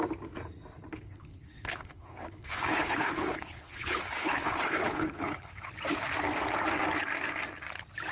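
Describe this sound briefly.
Water sloshing in a plastic basin as a woven bamboo basket of live snails and small clams is swished through it in repeated swells, the shells clicking against each other and the basket.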